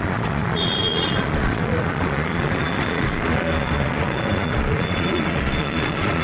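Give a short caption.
Steady street traffic noise from cars and motorbikes passing.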